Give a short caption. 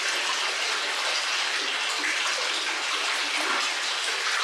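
Hot spring water pouring steadily into a rock-lined open-air bath, an even rushing of running water.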